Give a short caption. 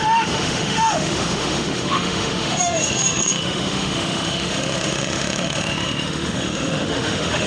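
Several motorcycles riding together, engines running steadily, with men shouting over them.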